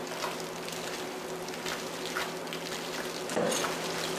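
Spatula stirring mayonnaise-dressed chicken salad in a glass mixing bowl: soft wet squishing and scraping, with one sharp knock about three and a half seconds in.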